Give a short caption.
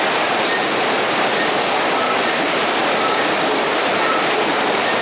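Steady, even running noise of wooden-crate production line machinery.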